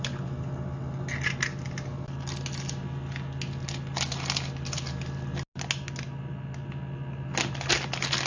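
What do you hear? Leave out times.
Cooking at a stainless steel pot of ramen: scattered clinks, clatters and rustling as utensils and a metal strainer knock against the pot and ingredients are dropped in, over a steady low hum.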